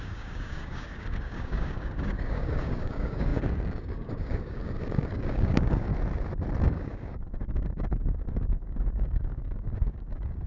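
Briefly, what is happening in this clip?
Strong wind buffeting the microphone: a loud, rumbling rush of noise that swells and eases with the gusts.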